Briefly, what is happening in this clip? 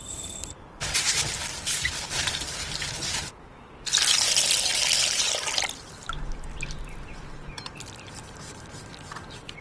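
Water pouring and trickling in several separate bursts, with scattered small clicks of kitchen handling.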